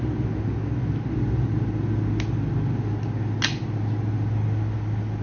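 Steady low mechanical hum, with two brief sharp clicks a little over a second apart around the middle.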